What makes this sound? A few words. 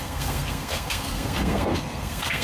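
kitchen utensils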